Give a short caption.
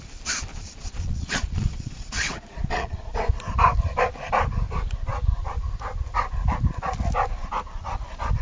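Rottweiler digging in loose soil.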